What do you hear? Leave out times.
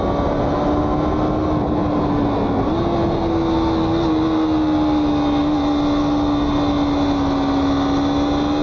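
2022 KTM RC 200's single-cylinder four-stroke engine running steadily while riding, heard from the saddle with wind rush.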